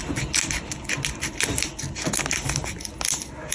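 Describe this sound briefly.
Scissors cutting across the top of a shiny foil Pokémon card booster pack, with the foil wrapper crackling and crinkling in many short sharp snaps.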